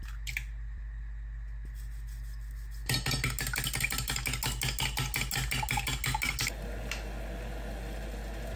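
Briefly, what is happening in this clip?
Kitchen utensil sounds.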